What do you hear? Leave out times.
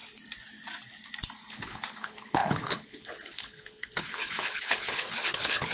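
Water boiling in a saucepan as grits are cooked in it, with a wire whisk clicking and scraping against the pot.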